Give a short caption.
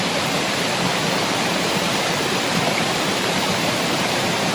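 Ariake Falls waterfall: a steady, even rush of falling water that does not change.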